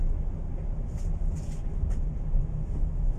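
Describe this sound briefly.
Steady low rumble of a tanker under way in rough seas, the ship's running noise mixed with wind and sea. Brief hissing gusts come at irregular intervals.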